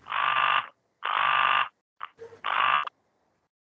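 A remote caller's voice breaking up over a video call: three short, garbled, robotic bursts with dead silence between them, the sign of a poor connection dropping out.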